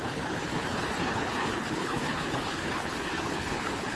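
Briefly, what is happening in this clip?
Heavy rain pouring onto a flooded street as cars drive through deep standing water.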